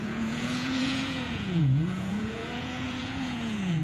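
Rally 4x4's engine running at high revs as it speeds across sand. The revs dip sharply and climb back about two seconds in, then drop to a lower steady note near the end, over a hiss of tyres churning sand.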